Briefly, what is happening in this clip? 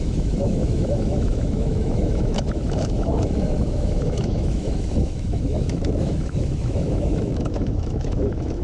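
Mountain bike ridden on a trail: wind rumbling on the camera microphone, with frequent knocks and rattles from the bike over rough ground.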